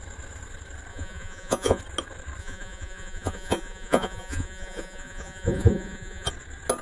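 Steel spoon clinking and scraping against a ceramic bowl while scooping up the last of the food, with about a dozen irregular sharp clinks. There is a soft low thump about five and a half seconds in.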